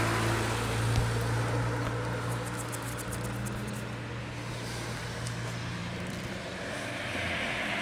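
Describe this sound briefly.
A motor vehicle engine humming steadily with road traffic noise.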